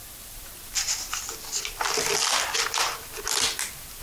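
Paper rustling as the pages of a large bound book are handled, starting about a second in and growing busier, with several sharp crackles and taps in the second half.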